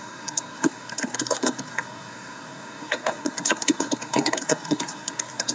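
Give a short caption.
Laptop keyboard typing: scattered single keystrokes.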